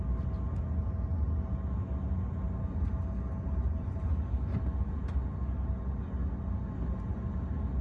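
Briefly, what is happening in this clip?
Cabin noise of a CRJ-700 on the ground: its rear-mounted General Electric CF34 turbofans run steadily at low thrust while the jet taxis, a low rumble with a few steady tones.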